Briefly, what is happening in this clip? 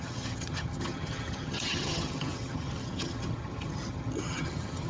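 Curtains being pushed aside by hand, the fabric brushing and swishing in short bursts.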